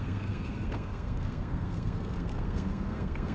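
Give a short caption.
E-bike on the move.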